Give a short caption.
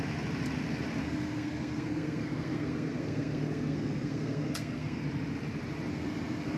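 Tsuzumi TDG-250 silent-type diesel generator set running steadily, its six-cylinder turbocharged engine humming inside the soundproof enclosure.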